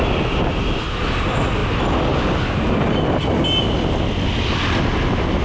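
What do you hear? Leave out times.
Road traffic heard from a bicycle: passing vehicles and a few short horn toots over a steady low rumble.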